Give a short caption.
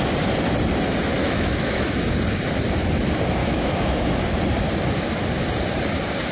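Sea surf washing onto a sandy beach in a steady rush, with wind buffeting the microphone.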